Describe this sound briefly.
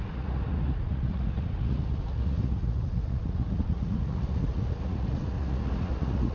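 Steady low rumble of a car driving along a road, mixed with wind buffeting the microphone.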